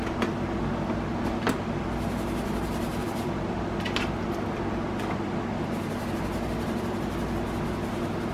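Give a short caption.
A steady mechanical hum holding several low pitches throughout.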